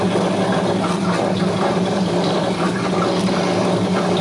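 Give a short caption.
A steady low hum throughout.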